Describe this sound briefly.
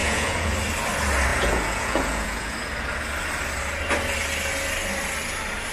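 Road traffic on a city street.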